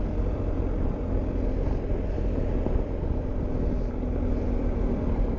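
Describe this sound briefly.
Dual-sport motorcycle engine running steadily at cruising speed.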